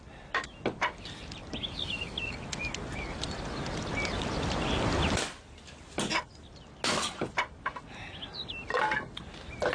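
Firewood being chopped with a hatchet: sharp chops and cracks of wood at irregular intervals. A rushing noise swells for a few seconds and cuts off sharply about halfway through.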